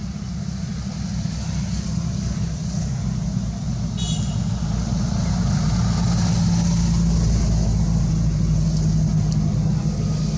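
A motor vehicle's engine passing: a low rumble that grows louder to a peak about six and a half seconds in and then fades away.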